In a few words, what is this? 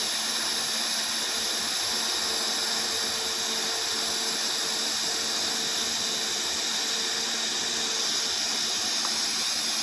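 TIG welder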